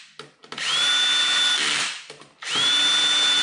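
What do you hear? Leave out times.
Cordless drill driving in the clutch spring screws on a Ducati 400SS wet clutch. There are a few short trigger taps.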